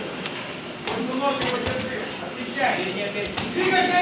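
Boxing gloves striking: several sharp smacks of punches landing, spread through the moment, with voices shouting in the background.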